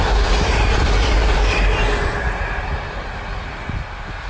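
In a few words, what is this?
freight train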